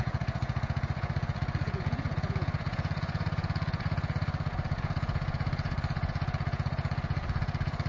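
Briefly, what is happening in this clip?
Vehicle engine idling steadily, heard close at the tailpipe as a rapid, even puffing of exhaust.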